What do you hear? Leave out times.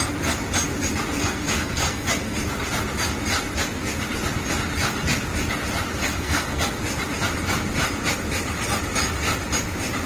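Loaded freight train of open-top wagons rolling past: a steady rumble and hiss of steel wheels on the rails, with a fast, regular clicking as the wheels run over rail joints.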